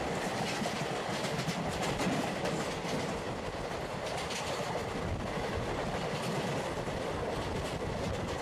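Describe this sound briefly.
Indian Railways passenger trains running side by side at speed: a steady rumble of the coaches with wheels clattering over the rail joints, heard close up from a moving train.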